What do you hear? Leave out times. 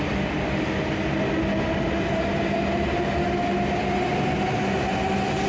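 W7 series Shinkansen pulling out and accelerating, its traction motors whining in two tones that rise steadily in pitch over the rumble of the cars rolling past.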